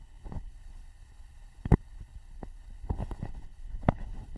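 Phone microphone handling noise: a low rumbling and rubbing as the phone moves against camouflage clothing, with scattered sharp knocks and clicks.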